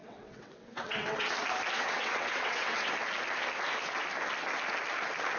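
Audience applauding, breaking out about half a second in and carrying on steadily.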